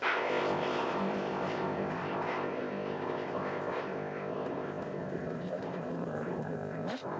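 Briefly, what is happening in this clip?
Ship-launched Tomahawk cruise missile firing.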